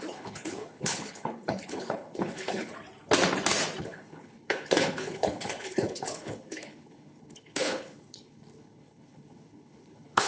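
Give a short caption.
Milk poured from a plastic bottle into a stainless steel pot, splashing and glugging in uneven spurts.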